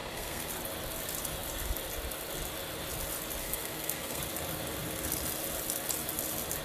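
Wood fire crackling and hissing under a steel barrel oven, with many small snaps. Near the end comes a loud ringing metal clank, followed by a smaller one.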